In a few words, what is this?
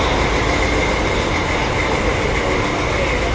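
train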